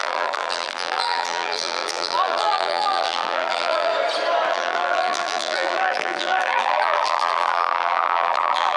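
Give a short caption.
Basketball game sounds in a gymnasium: a ball bouncing on a hardwood court, over the talk of players and spectators, echoing in the large hall.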